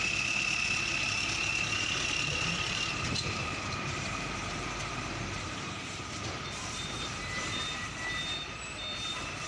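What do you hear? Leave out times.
Hino Ranger FG 235 TH truck's diesel engine running as it pulls slowly across the yard, growing louder as it comes close.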